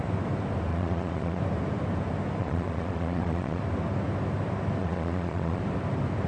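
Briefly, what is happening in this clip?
Jet airliner cabin noise in cruise: the steady low rumble and rushing air of engines and airflow heard from inside the cabin, even and unchanging.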